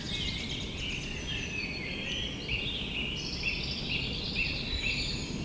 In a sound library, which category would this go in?
Soundscapes > Nature